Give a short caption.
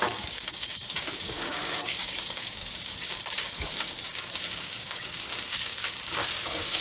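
Cooked rice sizzling in hot oil in a wok.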